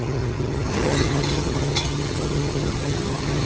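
A steady motor hum under a hiss in a self-serve car wash bay, swelling a little about a second in, with two sharp clicks soon after.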